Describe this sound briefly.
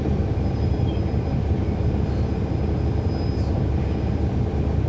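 Cabin sound of a 2012 NABI 416.15 transit bus running in traffic: the Cummins ISL9 diesel drones steadily under road and body rumble, and the ZF Ecolife automatic transmission is barely audible. A couple of sharp rattles and a few faint high chirps come through.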